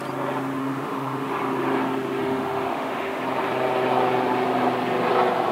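LNER A4 Pacific steam locomotive 60019 Bittern, running as 4492 Dominion of New Zealand, approaching with its train: a steady hum and rumble that grows slowly louder.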